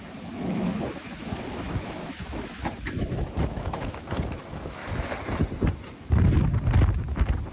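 Monsoon storm winds gusting hard with heavy rain: a loud, steady rushing noise with the wind buffeting the phone's microphone, swelling into the strongest gust about two-thirds of the way through.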